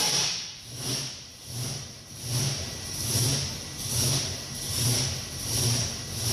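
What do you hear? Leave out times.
Supercharged 60-over 454 big-block V8, with a Littlefield 8-71 blower and running on E85, at the top of a dyno pull: it runs loud with its pitch rising.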